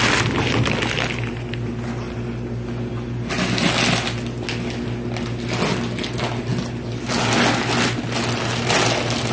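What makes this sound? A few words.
plastic wrap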